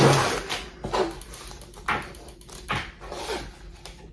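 Plastic bags full of building bricks being set down and handled on a table: a thud, then crinkling plastic, followed by a few shorter rustles of plastic and paper.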